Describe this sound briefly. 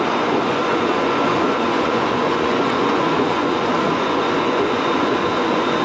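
Korail 311000-series Seoul Subway Line 1 electric train running at speed, heard from inside the passenger car: a steady, even running noise of wheels on rail, with a few thin, steady high tones over it.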